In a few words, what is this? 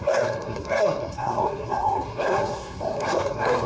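dog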